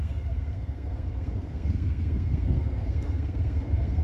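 Motorcycle riding along a street: a steady low rumble of the engine mixed with wind buffeting the microphone.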